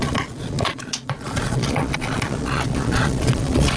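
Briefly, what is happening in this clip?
Small screws being undone from a graphics card with a small Phillips screwdriver.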